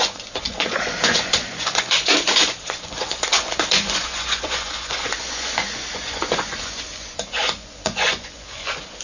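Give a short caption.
Plastic shrink wrap being torn off a trading card box and crinkled by hand, in scattered crackles and taps.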